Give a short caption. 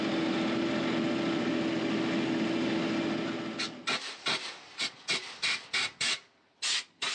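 Compact tractor engine running steadily under way, with a steady hum.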